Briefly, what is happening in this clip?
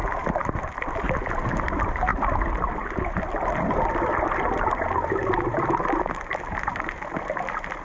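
Muffled water noise picked up by a camera held underwater: a steady, mostly low-pitched churning rush and rumble that runs on without a break.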